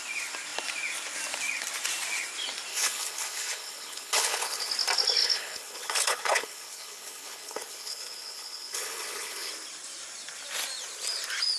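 Outdoor ambience: small birds chirping, with a high trilling call twice. A few short, loud noises come about three and a half and five and a half seconds in.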